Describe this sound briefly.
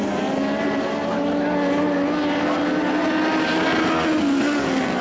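Several winged lightning sprint cars' engines running together on a dirt speedway oval, their overlapping notes rising and falling as they circle the track.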